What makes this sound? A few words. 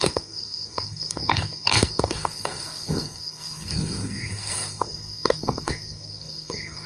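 hands handling nest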